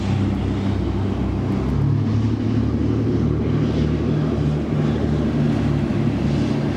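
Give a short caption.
Lifeboat's diesel engines running steadily as it heads out to sea: a low drone whose pitch shifts a few times as the revs change, over a wash of surf.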